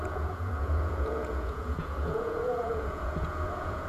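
Wind buffeting an action camera's microphone while being towed aloft on a parasail, a steady, fluttering rumble with one sharp click about a tenth of a second in.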